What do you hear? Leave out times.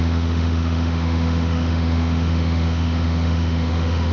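Steady engine drone of the aircraft the footage is shot from, heard from inside it: an unchanging low hum with a wash of noise above it.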